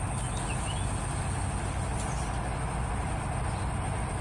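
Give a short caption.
Steady outdoor background noise with a fluctuating low rumble, typical of wind buffeting the microphone, and a faint steady high whine.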